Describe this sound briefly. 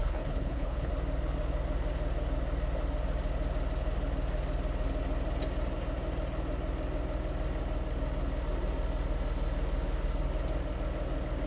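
Tractor engine running steadily, with the front loader at work.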